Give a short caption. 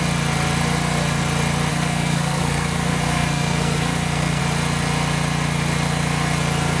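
Barreto 30SG stump grinder's 31-horsepower gas engine running steadily.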